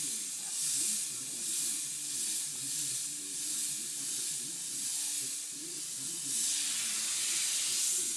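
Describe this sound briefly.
Airbrush hissing in short, repeated spurts as the trigger is worked to spray paint lines.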